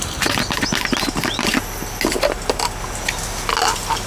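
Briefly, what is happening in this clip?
Metal clinks and knocks of camp cookware as a small gas burner and an aluminium kettle are handled and set up, with water poured from a plastic bottle into the kettle.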